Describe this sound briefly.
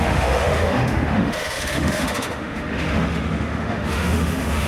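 Diesel truck engine running steadily at a low idle, with a few short knocks scattered through.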